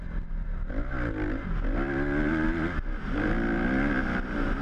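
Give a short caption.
Honda CRF250R dirt bike's single-cylinder four-stroke engine revving up and down over and over as the rider works the throttle and gears along a dirt track.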